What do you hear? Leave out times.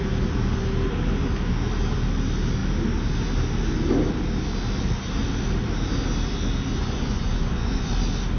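Steady low rumble of background noise, engine-like in character.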